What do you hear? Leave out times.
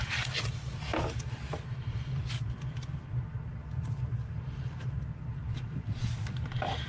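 Light handling of a hardback book and paper, a few soft clicks and taps over a steady low hum.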